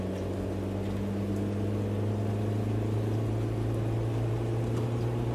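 Steady low hum of a car running, heard from inside the cabin, with a higher tone in it that fades out a little past the middle.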